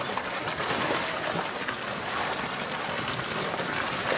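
Steady rush and splash of pool water as two polar bears wrestle and roll in it.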